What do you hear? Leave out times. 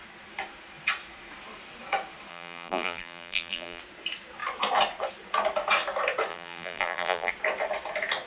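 Small plastic dessert cups and their lids clicking and clattering as they are capped and handled, heard through a TV's speaker.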